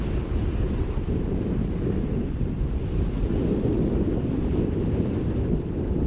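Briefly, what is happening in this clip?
Wind buffeting the microphone in a steady, loud low rumble, with surf washing against rock jetty stones beneath it.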